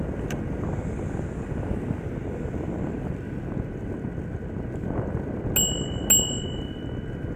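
Steady wind and road noise from a moving bicycle, then a bicycle bell rung twice about six seconds in, the two strikes half a second apart. The second ring carries on for over a second.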